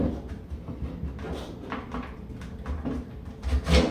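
Knocks and clicks of hard plastic and metal as the retractable stock of a GSG-522 .22 rifle is worked off the receiver on a table. There is a sharp knock at the start, light clicks through the middle, and a louder run of knocks near the end.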